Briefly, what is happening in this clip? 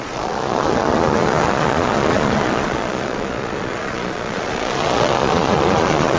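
Ocean surf breaking on a sandy beach.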